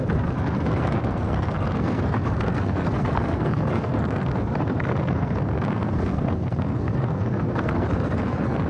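Wind buffeting the microphone: a steady, loud rushing noise without pauses, heaviest in the low range.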